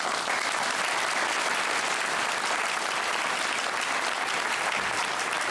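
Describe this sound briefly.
A couple of single claps.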